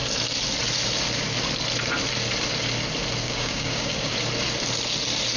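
Raw chicken breast strips sizzling in hot olive oil in a nonstick frying pan as they are laid in. The hiss is steady and swells twice, about half a second in and again near the end.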